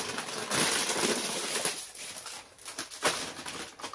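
Kitchen cooking sounds as spätzle goes into the pot: clicks and knocks of utensils against a pot, with a hiss lasting about a second, starting about a second in.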